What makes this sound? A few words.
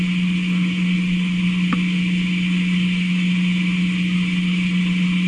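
hum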